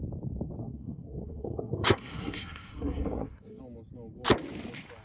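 Belt-fed machine gun fired in two single shots about two and a half seconds apart, each a sharp crack with a short ringing tail.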